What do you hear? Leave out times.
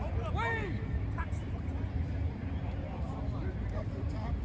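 Shouted calls from coaches and players carrying across an open practice field, in short bursts, over a steady low wind rumble on the microphone.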